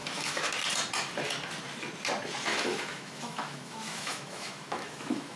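Paper rustling and crackling as a greeting card is pulled from its envelope and opened. It comes as a run of short, sharp crinkles, busiest in the first few seconds and sparser after.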